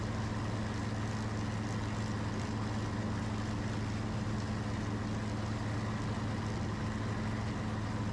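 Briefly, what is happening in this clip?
New Idea Uni Harvester corn picker running steadily in the field: a loud, even engine and machinery drone.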